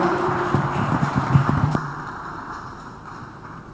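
A small seated congregation applauding, the clapping thinning out and dying away by about halfway through.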